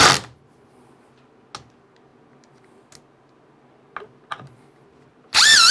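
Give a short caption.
Ryobi cordless impact driver driving long strike-plate screws through the plate into the door framing.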